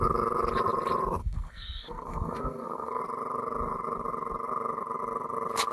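Small wire-haired terrier growling steadily, a resource-guarding growl over a sculpin it has caught. The growl breaks off briefly about one and a half seconds in, then carries on.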